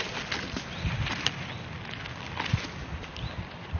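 Dry leaves and twigs on the forest floor crackling and rustling under foot and hand, in a few sharp crackles and soft low thumps.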